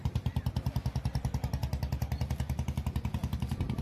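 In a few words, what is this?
engine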